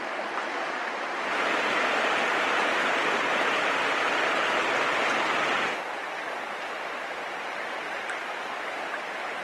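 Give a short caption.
River water rushing over rocks and rapids, a steady hiss of flowing water.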